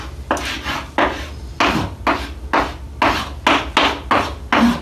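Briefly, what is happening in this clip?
Chalk writing on a chalkboard.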